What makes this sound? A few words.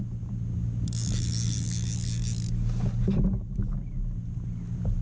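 microphone noise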